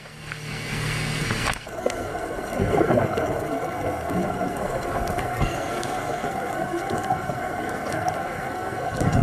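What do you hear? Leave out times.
Boat engine running at speed with spray hissing off the hull.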